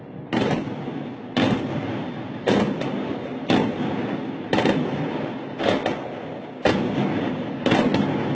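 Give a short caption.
Explosive charges going off in a building demolition.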